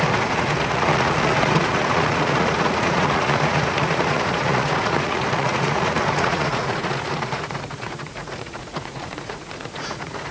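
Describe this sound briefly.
Heavy rain falling steadily.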